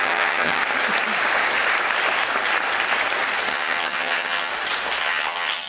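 Audience applauding; the clapping dies away near the end.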